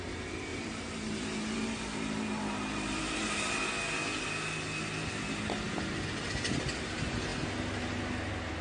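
Steady low mechanical hum, like a running engine, with a few light clicks about five and a half to seven seconds in.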